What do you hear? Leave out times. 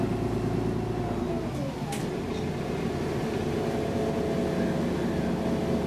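Inside a Mercedes-Benz Citaro G articulated bus under way, its OM 457 hLA inline-six turbodiesel running.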